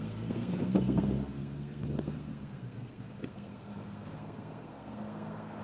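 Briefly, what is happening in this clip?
Nissan Pulsar GTI-R's turbocharged four-cylinder running through an open exhaust cutout as the car accelerates away.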